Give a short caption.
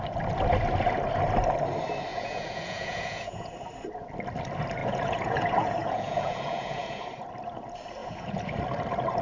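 Scuba regulator breathing heard underwater through a camera housing.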